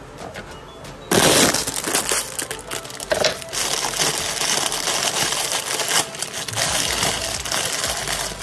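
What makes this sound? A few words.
plastic bag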